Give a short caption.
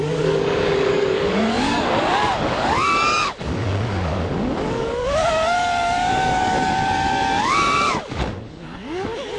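FPV freestyle quadcopter's brushless motors and propellers whining as it flies.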